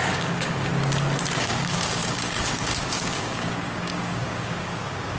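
Handling noise from a pole saw's bar, chain and cover being worked by hand: a sudden loud clatter just after the start, then light clicks and rattles of metal parts, over a steady low hum.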